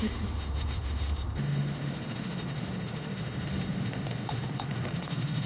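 Wire brush scrubbing rust off a brake caliper bracket in quick rasping strokes, cleaning the seats where the pad shims sit. Two sharp clinks come near the end.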